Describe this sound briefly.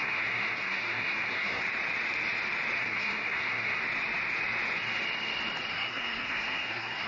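New York City subway trains running past on the far track: a steady, loud rumble and hiss of steel wheels on rail, brightest in a high hissing band.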